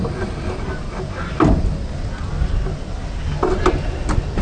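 A single sharp clack about one and a half seconds in, with a few lighter clicks, from hard plastic and metal being knocked while a jug and the open radiator filler neck of an old car are handled.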